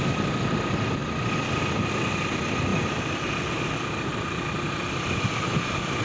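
Steady engine and wind noise from riding a motorized two-wheeler along a road, with a thin steady whine over it. The sound cuts off suddenly near the end.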